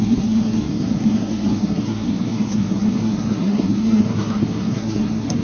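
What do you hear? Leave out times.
Jet airliner cabin noise while taxiing: a steady low hum and rumble from the engines and the moving aircraft.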